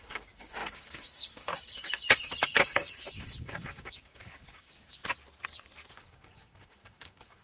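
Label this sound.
bamboo poles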